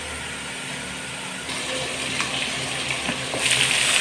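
Pork belly slices frying in their own rendered fat in a lidded wok, a steady sizzle muffled by the lid. About three and a half seconds in the lid is lifted and the sizzling becomes louder and brighter.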